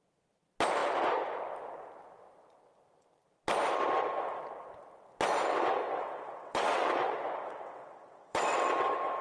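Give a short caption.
Ten pistol shots.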